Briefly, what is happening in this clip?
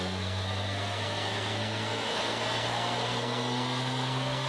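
Fiat Grande Punto 1.2 8V four-cylinder petrol engine accelerating under load on a chassis dynamometer during a power run. It revs in one gear from about 2,400 to about 6,400 rpm, its pitch rising steadily.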